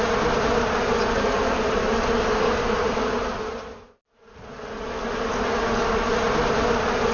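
Bees buzzing in a steady hum, fading out to silence about halfway through and fading back in a moment later.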